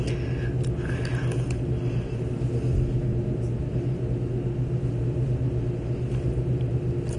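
Steady low hum of a small room, with a few faint clicks about half a second in and a brief rustling noise near the end.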